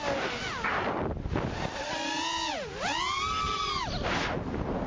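A 5-inch FPV freestyle quadcopter's motors and propellers whining, recorded by the GoPro on board. The pitch swoops down and back up with the throttle, dipping lowest about halfway through and climbing again near the end, over a rushing noise.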